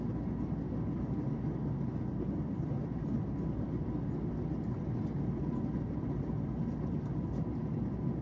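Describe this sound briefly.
Steady cabin noise of a Boeing 737 MAX 8 in flight: a low rush of airflow and engine drone, with a faint steady hum, as heard from inside the cabin.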